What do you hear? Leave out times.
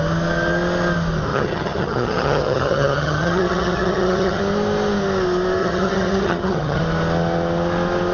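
Ford Sierra Cosworth's turbocharged four-cylinder rally engine heard from inside the cabin at full attack, its revs climbing and dropping over and over through gear changes and braking.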